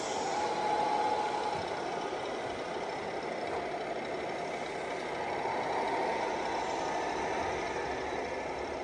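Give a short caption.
Radio-controlled scale trucks' onboard sound modules playing simulated diesel truck engine running sounds, a steady mechanical noise.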